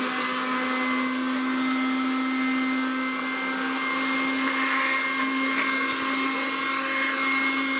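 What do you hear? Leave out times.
Homemade plastic-bottle vacuum cleaner running: a 12 V DC motor spinning a tin-lid fan, driven from a 20 V laptop charger, giving a steady whine.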